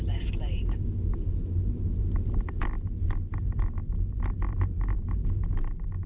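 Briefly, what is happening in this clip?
Steady low drone of a car's engine and tyres on wet tarmac, heard from inside the cabin, with an indistinct voice talking over it.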